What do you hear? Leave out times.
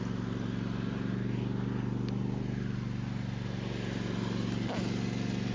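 An engine idling steadily with an even, unchanging hum, and a couple of faint knocks.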